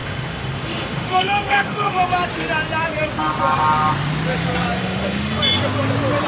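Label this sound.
car horn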